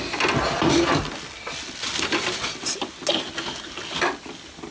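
Light taps and rustles of plastic dolls being handled and moved around a toy dollhouse, with a sharper knock just under a second in and another about four seconds in.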